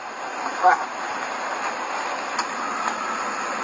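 A man's short call of "baja" about a second in, over a steady rushing background noise from an outdoor roadside phone recording.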